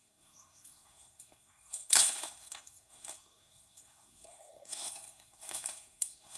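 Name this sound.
firewood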